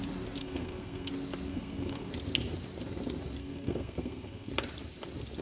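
Wood fire crackling in a fireplace, with scattered sharp pops over a soft steady hiss.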